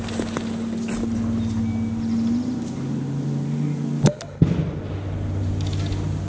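A 40mm airsoft grenade launcher firing a gas-powered grenade: one sharp, loud pop a little over four seconds in, then two small knocks. A louder burst that fades slowly comes right at the end.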